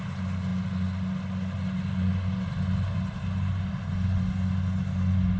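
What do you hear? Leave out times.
Kubota DC-70 Plus combine harvester's diesel engine running steadily as it cuts rice, a constant hum.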